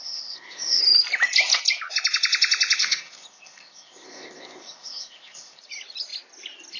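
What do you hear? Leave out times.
Common nightingale singing varied phrases of rapidly repeated notes.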